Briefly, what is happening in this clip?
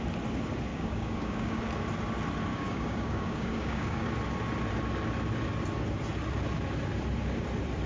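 Busy city street ambience: a steady rumble of road traffic.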